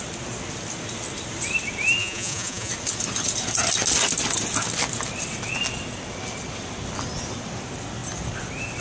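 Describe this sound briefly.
A greyhound galloping and scrabbling through grass in three bursts of quick rustling and footfalls, with a few short, high whimper-like chirps between them.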